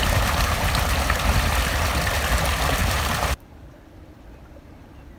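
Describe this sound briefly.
Water from a stone fountain's three spouts splashing steadily into its trough.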